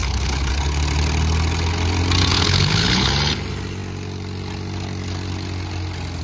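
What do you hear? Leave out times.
Diesel tractor engines running at close range.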